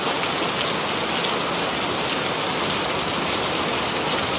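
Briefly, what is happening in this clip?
Steady heavy rain.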